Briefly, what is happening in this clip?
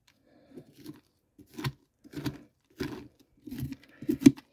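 A pumpkin being carved and scraped out, in short, irregular crunching and tearing strokes, mixed with heavy breathing.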